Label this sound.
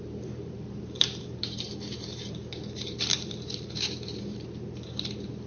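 handling noise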